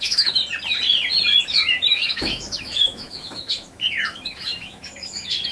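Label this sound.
songbird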